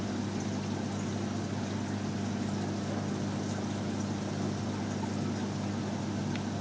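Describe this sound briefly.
Reef aquarium pumps running with a steady low hum over an even rush of moving water.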